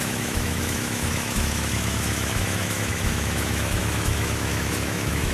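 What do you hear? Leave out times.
Piper PA-22-160 Tri-Pacer's 160 hp four-cylinder engine and propeller running at low taxi power as the plane taxis past.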